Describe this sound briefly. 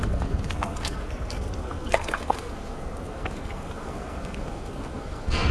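Water lapping around a boat over a low steady rumble, with scattered small ticks and splashes.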